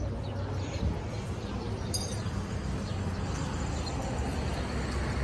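Road traffic on a multi-lane street: a steady rumble of car engines and tyres, growing a little louder near the end as a vehicle comes closer. A brief sharp clink about halfway through.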